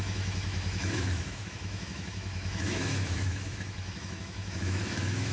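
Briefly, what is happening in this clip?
Royal Enfield Continental GT 650's 648 cc parallel-twin engine running through its stock exhaust. It idles steadily, and the throttle is blipped now and then so the revs rise and fall.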